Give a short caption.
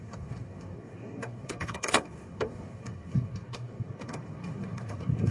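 Irregular small clicks and knocks of a hand-held Torx driver and plastic grille trim as bolts are screwed back into the underside of a car bonnet.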